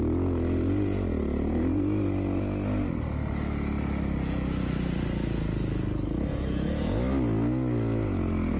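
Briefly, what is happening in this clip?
Honda CRF450R motocross bike's single-cylinder four-stroke engine revving hard and dropping back again and again, as the rider accelerates, shifts and rolls off around the track.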